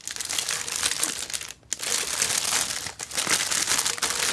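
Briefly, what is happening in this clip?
Plastic wrapping crinkling and tearing as a wrapped plastic ice-bottle mold is unpacked from a cardboard box.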